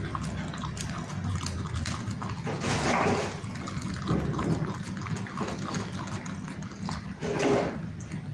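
A dog eating rice from a metal plate: wet chewing and lapping with many small clicks, and two louder smacking bursts, one about two and a half seconds in and one near the end.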